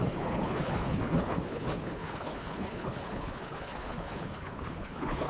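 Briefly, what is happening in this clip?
Sea surf washing against shore rocks, with wind buffeting the microphone.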